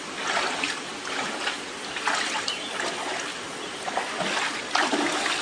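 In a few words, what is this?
wading footsteps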